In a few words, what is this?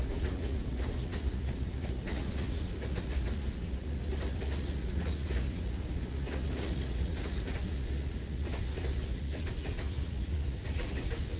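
freight train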